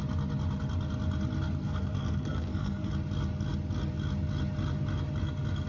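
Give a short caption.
Cammed Chevrolet C6 Corvette V8 idling with a steady low rumble from its exhaust, the sound of an aftermarket camshaft.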